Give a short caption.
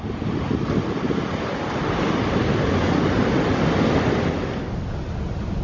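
Ocean surf washing onto a sandy, rocky beach, a steady rush of breaking waves with wind buffeting the microphone.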